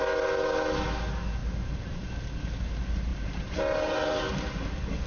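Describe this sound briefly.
BNSF freight locomotive's multi-tone air horn sounding four blasts for the grade crossing.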